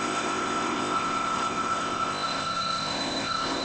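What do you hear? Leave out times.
Emco Swing band saw running loud and steady while cutting a thin sheet fed by hand, with high steady tones that come in and fade out as the cut goes on.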